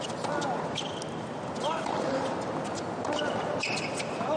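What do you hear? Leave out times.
Tennis rally on a hard court.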